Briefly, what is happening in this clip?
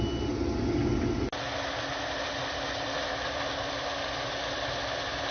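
Case IH 2388 combine harvesting corn, heard in the cab: a loud, steady engine and threshing drone.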